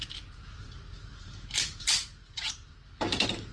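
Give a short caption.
Sharp metallic clicks and clacks as an AR-style rifle, made on a 3D printer, is handled and readied.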